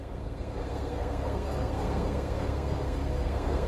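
Steady low engine and road rumble inside a truck cab while driving, growing slightly louder over the first couple of seconds.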